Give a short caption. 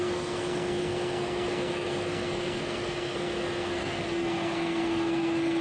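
Kärcher Puzzi 10/1 spray extractor's vacuum motor running steadily with a strong, even whine.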